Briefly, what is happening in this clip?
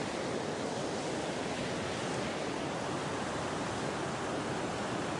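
Waterfall rushing in heavy flow after monsoon rain.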